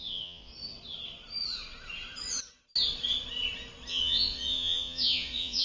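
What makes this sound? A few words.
bird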